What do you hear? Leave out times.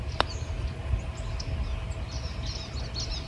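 Birds chirping over a low outdoor background.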